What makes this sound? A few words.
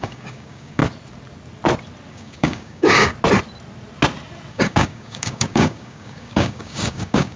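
footsteps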